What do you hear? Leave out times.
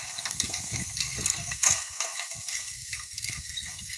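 Horse-drawn wheel rake working through hay: irregular clanking and rattling of its iron frame and spoked tine wheels, with the two horses pulling it, growing steadily fainter as it moves away.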